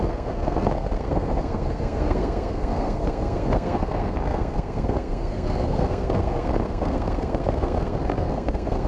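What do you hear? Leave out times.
Motorcycle cruising at steady highway speed: a constant rush of wind over the camera microphone mixed with engine and tyre noise, with no changes in speed or gear.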